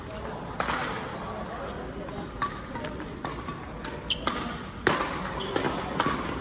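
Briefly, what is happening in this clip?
Badminton rackets striking a shuttlecock during doubles rallies.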